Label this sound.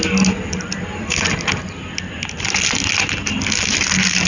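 candy wrapper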